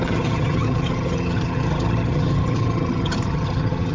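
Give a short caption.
Boat motor running steadily with an even hum, broken by a few sharp knocks.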